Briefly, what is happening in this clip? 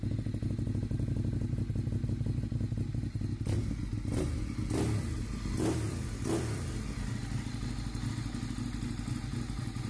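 Ducati 848's L-twin engine idling through its underseat exhaust, blipped by the throttle.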